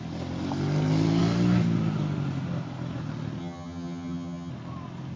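A motor vehicle engine passing by: a low engine hum that grows louder, peaks about one and a half seconds in, then fades away.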